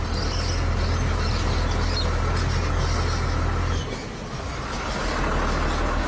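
Sugarcane truck's engine running as the truck drives up a dirt track and passes close by.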